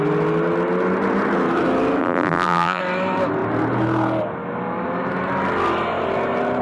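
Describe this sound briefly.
Sports car engines passing in a convoy, one after another, each revving and accelerating so the engine pitch rises again and again.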